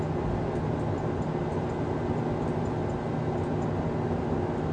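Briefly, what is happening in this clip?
Steady industrial hum of factory machinery and ventilation, holding several even low tones, with faint scattered ticks above it.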